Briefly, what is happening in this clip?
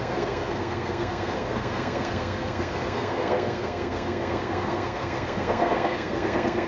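Amtrak Regional electric passenger train running at speed, heard from on board at the rear of the train.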